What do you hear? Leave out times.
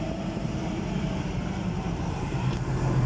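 Tractor diesel engine working as the tractor drives over a heap of chopped silage to pack it down.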